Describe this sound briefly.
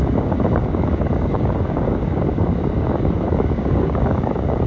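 Steady low rumble of a car driving slowly over a snow-covered road, heard from inside the cabin.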